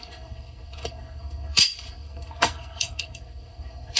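Beretta Pico .380 pocket pistol being worked by hand: a sharp metallic click a little under two seconds in, then a few lighter clicks, from its slide and double-action-only trigger mechanism.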